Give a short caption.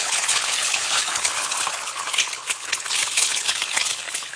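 An egg frying in hot ghee in a stainless steel pan.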